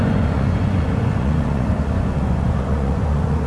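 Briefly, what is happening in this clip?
Business-jet turbofan engines at taxi power: a steady low rumble with a faint high turbine whine, slowly fading.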